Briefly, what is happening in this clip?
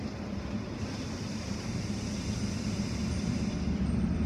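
Automatic car-wash machinery and water spray, heard muffled through the car body from inside the cabin: a steady rumble and hum with a hiss of spraying water.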